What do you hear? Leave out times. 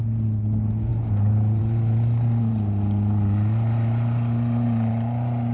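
Mazda Protege5 rally car's engine working hard on a dirt track, its pitch dipping and climbing as the car slides through the turns. The engine is loud and continuous throughout, over a steady hiss.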